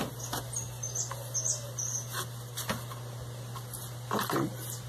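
Small clicks and knocks of hands and a tool working the plastic fuel-tank opening of a chainsaw, fitting the fuel hose and filter. The sharpest click comes right at the start, and a short cluster follows about four and a half seconds in. Underneath is a steady low hum, with faint bird chirps about one to two seconds in.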